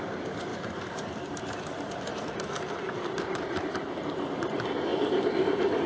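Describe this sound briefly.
G-scale garden railway train running along the track: a steady clatter and rumble of wheels on the rails that grows louder as a string of loaded tipper wagons rolls past close by, with a patch of quick clicks before it.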